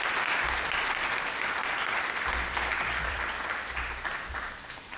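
Audience applauding, with a few louder single claps standing out over the first two seconds; the applause thins out and fades away near the end.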